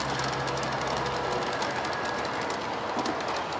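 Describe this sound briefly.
Garden-railway model freight train running along outdoor track, its wheels making a rapid, light clickety-clack over the rails.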